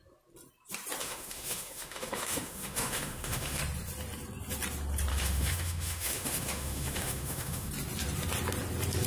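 A sheet of paper being creased and folded by hand, with crisp crackling and rustling that begins about half a second in. A low hum runs underneath and grows stronger in the second half.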